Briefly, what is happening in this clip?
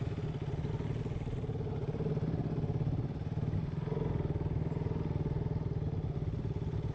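Motorcycle engine running steadily and loudly, holding an even pitch with no revving.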